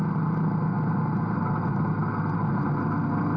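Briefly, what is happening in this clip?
BMW GS motorcycle engine running at road speed, a steady engine note with rushing wind and road noise.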